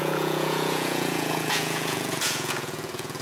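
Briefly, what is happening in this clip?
A car engine running at low speed as the SUV creeps forward, a steady hum with an even fine pulse.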